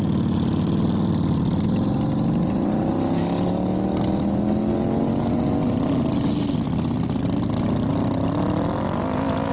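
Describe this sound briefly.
A series of vehicles accelerating away one after another, joined by abrupt cuts.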